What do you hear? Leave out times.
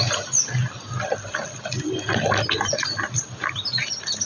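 Small birds chirping repeatedly, with a few sharp crackles and rustles from a dry, fibrous mango seed husk being pried open and handled.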